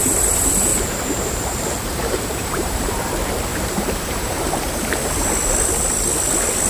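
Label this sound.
crickets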